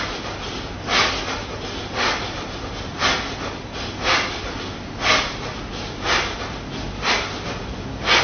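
A man breathing out hard in short bursts, about one each second, in rhythm with his workout movements. There is a low thump near the end.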